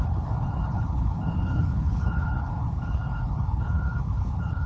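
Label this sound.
reversing alarm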